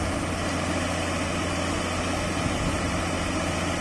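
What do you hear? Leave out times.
Diesel engine of a truck-mounted Putzmeister concrete boom pump running steadily with a low, even drone, powering the hydraulics as the boom unfolds.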